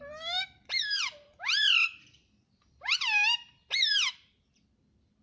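Indian ringneck (rose-ringed) parakeet vocalizing: a run of short, loud, pitched calls that swoop up and down, four in quick succession, then a pause and two more.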